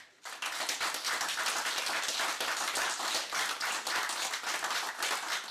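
A small audience applauding: many hands clapping, starting about half a second in.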